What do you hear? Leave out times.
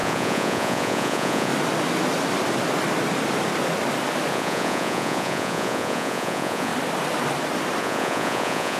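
Water of a spring-fed stream rushing steadily, a constant even hiss with no letup.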